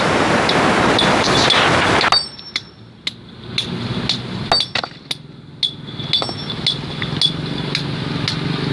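Steel hammer striking a steel chisel held against a stone boulder: sharp metallic clinks with a short ring, about two a second, as the rock is split. For the first two seconds a loud steady rushing noise runs under the strikes, then cuts off suddenly.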